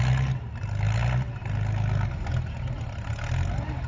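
Doodlebug pulling tractor's engine running with a deep, steady rumble whose loudness rises and falls a little.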